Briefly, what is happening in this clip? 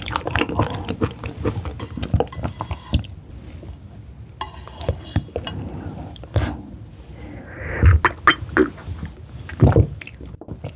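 Close-miked chewing of raw roughscale sole sashimi, a bone-in cut. It comes as a dense run of wet, crisp clicks and smacks.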